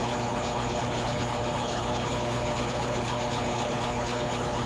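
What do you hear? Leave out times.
A steady mechanical hum made of several fixed tones over a soft hiss, with no change in pitch or level, like a small motor or appliance running.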